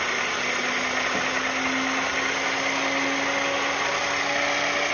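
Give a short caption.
Dormac FMB-250 internal grinder running under power, its chuck turning.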